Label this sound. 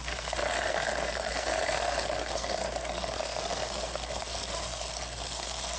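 polishing machine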